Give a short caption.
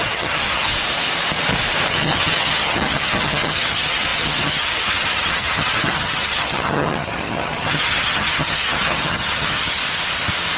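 Oxy-fuel cutting torch hissing steadily as its oxygen jet cuts into the cast steel pilot bit of a foundation-drilling auger, throwing sparks and slag.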